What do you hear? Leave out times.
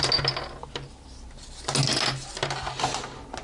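Cables being handled and plugged into the connection panel on the back of a Samsung MS650 soundbar.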